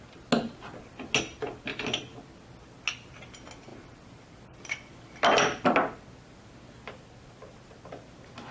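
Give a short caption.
Irregular clicks, clinks and short rattles of a screwdriver, small screws and the metal case of an old mechanical taximeter being handled and unscrewed.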